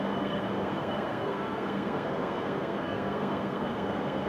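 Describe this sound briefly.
Steady hum of a Shinkansen platform with E5 series trains standing alongside: a constant low drone and a thin high whine over an even rushing noise, unchanging throughout.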